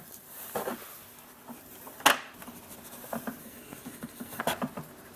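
Sawdust being poured from a plastic bucket into a plywood box: a light patter and rustle of falling wood shavings with scattered small ticks, one sharper knock about two seconds in, and denser ticking towards the end.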